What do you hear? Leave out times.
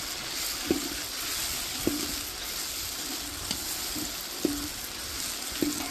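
Chopped onions tipped into hot oil in a large aluminium pot, sizzling loudly.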